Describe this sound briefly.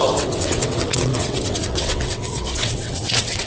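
Plastic dough scraper scraping and dabbing a thin layer of sticky rice dough flat on oiled baking paper.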